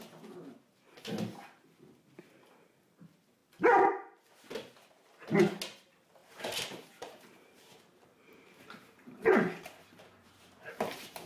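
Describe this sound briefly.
Dog barking in single sharp barks at uneven intervals.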